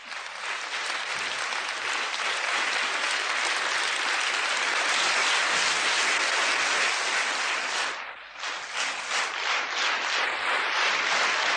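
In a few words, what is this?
audience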